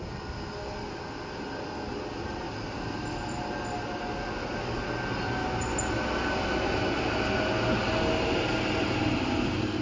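Tatra KT4D tram passing along street track, a steady rumble of wheels on rails and traction motors that grows gradually louder, with a motorcycle passing close by near the end.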